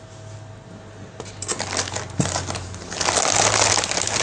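Clear plastic packaging bag crinkling as it is handled and lifted out of a cardboard box. It starts about one and a half seconds in and gets louder from about three seconds in.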